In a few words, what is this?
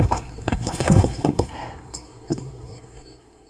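keys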